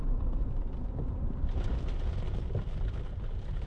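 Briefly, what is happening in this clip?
Vehicle driving on a wet highway, heard from a camera mounted outside on the hood: a heavy, steady rumble of wind and road noise.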